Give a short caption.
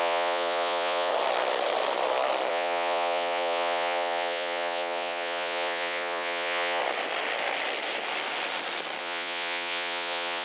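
Several 150 cc kart engines running hard in a race, a busy overlapping buzz that wavers in pitch as the drivers rev and lift.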